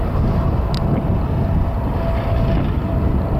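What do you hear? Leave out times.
Boeing 737-800's CFM56-7B turbofan engines on approach, a steady low rumble with a faint steady hum above it.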